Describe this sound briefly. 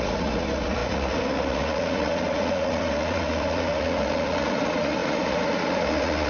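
Mitsubishi Fuso Colt Diesel truck's turbo-intercooled diesel engine running steadily as the truck pulls a full load of oil palm fruit bunches at low speed.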